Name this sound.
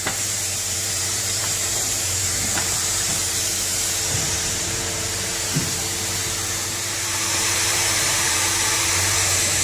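spray foam rig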